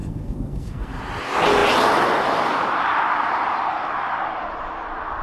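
Low rumble from the Genesis G80 Sport's 3.5-litre twin-turbo engine and road inside the cabin, then about a second and a half in a sudden rush of car noise. The rush fades slowly over the next four seconds, as of the car passing close and driving away.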